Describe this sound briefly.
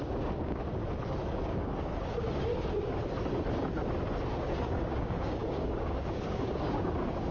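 Freight train cars rolling directly overhead, heard from between the rails: a steady, loud rumble of steel wheels and undercarriage on the track, with scattered clicks of the wheels.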